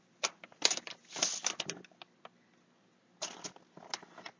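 Short scattered rustles and taps of dry baking ingredients being handled: a dry ingredient shaken from a cardboard box, and a paper sugar bag handled, in two clusters of brief rustles.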